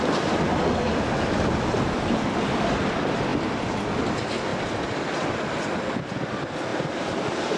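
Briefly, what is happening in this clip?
JR Kyushu 817 series electric train running over pointwork, its wheels squealing shrilly on the curves and clacking over the switches and rail joints, with the noise slowly fading as it draws away.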